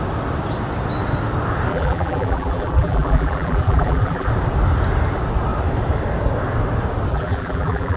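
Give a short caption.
Small birds chirping faintly and briefly over a steady woodland hiss.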